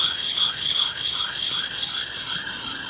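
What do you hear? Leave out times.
A sharpening stone rubbed in small circles against a hatchet's steel edge, wetted with saliva.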